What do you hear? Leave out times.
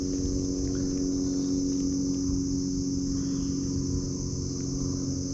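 Steady high-pitched chirring of crickets or other insects in the woods, with a steady low hum underneath.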